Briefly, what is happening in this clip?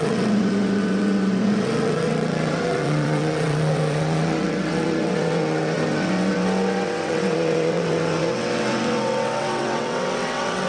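Supercharged 406 cubic-inch small-block Chevy V8 with a 6-71 blower running under load on an engine dyno during a power pull. The revs climb slowly and steadily from about 3,300 to about 4,900 rpm.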